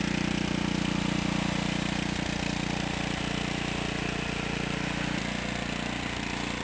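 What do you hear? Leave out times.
A few light clicks and knocks.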